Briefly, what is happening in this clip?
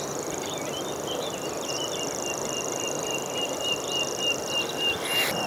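Several wild birds calling in a marsh.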